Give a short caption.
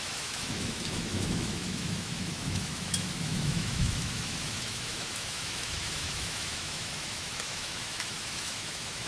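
Light rain falling softly on a window glass as a steady hiss.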